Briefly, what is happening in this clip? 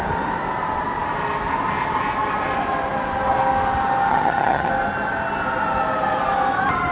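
Several emergency-vehicle sirens wailing at once, their pitches rising and falling in overlapping sweeps.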